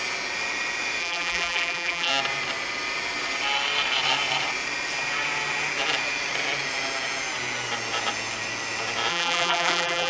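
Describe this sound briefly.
Dremel 400 rotary tool running with a fine drill bit, cutting a window hole in a styrene model hull through a photo-etched template. Its steady high whine wavers in pitch as the bit is worked back and forth.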